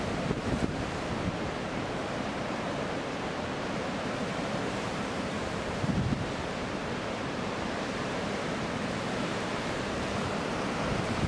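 Storm wind and heavy surf make a steady rushing noise, with gusts buffeting the microphone near the start and about six seconds in.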